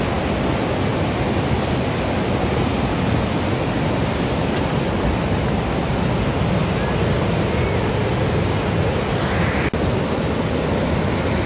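Fast monsoon-fed mountain river rushing over whitewater rapids, a steady noise of churning water, with a momentary cut-out about nine and a half seconds in.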